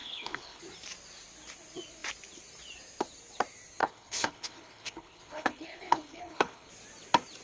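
Hand hammer knocking on wood in sharp, separate strikes: a quick run of four a little past three seconds in, and more spaced out after.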